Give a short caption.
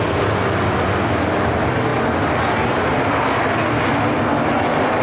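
A field of V8 super saloon race cars running hard around a dirt speedway oval: a steady engine din with pitches that drift up and down as the cars pass and lift off for the turns.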